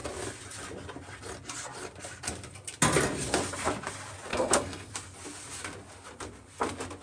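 Stiff cardboard pattern sheet rubbing and scraping against the car's sheet-metal body as it is slid and flexed into place, with louder scrapes about two and a half, four and six and a half seconds in.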